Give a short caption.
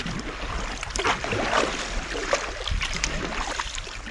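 Dolphins surfacing close beside a kayak and blowing, with several short, sharp puffs of breath, over sea water lapping and splashing against the hull.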